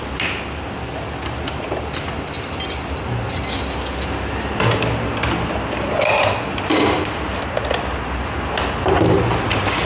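Small items being handled and packed into an open case: scattered light clinking and rattling, then two louder knocks about a second apart.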